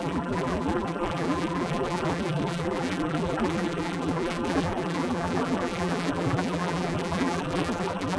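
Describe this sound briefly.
Motorcycle riding at speed.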